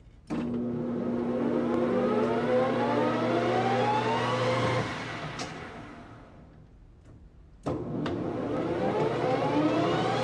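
High-speed metal lathe spindle started twice with the spindle lever. Each time a click is followed by a steady hum and a whine that rises in pitch as the chuck spins up. The whine then fades as the spindle is switched off and coasts to a stop, with another click as it stops.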